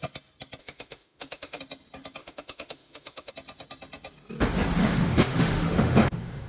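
A hammer tapping quickly and lightly on a small welded steel rod-and-bolt vise, an even run of sharp metallic ticks at about eight a second. Near the end there is a louder, rough clatter that lasts about a second and a half.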